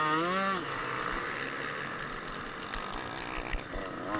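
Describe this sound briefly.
Kawasaki KX125 two-stroke motocross engine revving hard under acceleration.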